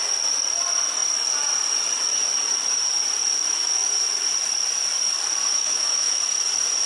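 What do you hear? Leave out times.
Bengalo Fatalo No.1 red Bengal flare burning with a steady hiss.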